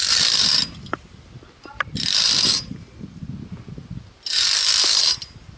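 Via ferrata lanyard carabiners scraping along the twisted steel safety cable, three rasps about two seconds apart, with a couple of short metallic clicks between them.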